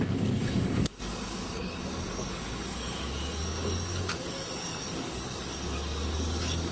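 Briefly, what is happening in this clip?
Steady rushing hiss of steam from a standing steam locomotive.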